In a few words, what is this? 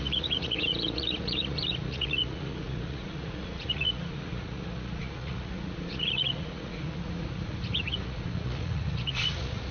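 bird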